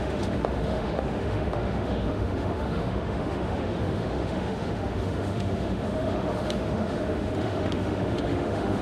Standort: Vor dem Berolina-Haus, Blick Richtung Weltzeituhr (Südost).
Kurzbeschreibung: Trams, Passanten, Verkehrsrauschen, in der Ferne S- und Regionalbahnen, Straßenmusiker.
Field Recording für die Publikation von Gerhard Paul, Ralph Schock (Hg.) (2013): Sound des Jahrhunderts. Geräusche, Töne, Stimmen - 1889 bis heute (Buch, DVD). Bonn: Bundeszentrale für politische Bildung. ISBN: 978-3-8389-7096-7
Berlin, Germany, 19 April 2012, 17:00